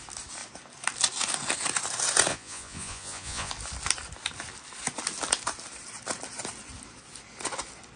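Yellow padded paper mailer envelope being handled and slit open with a small blade: irregular crinkling and tearing rustles, with a few louder ones partway through and near the end.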